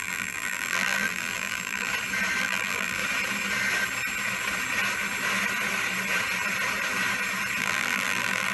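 Steady hiss of static from a weather radio receiver between broadcasts.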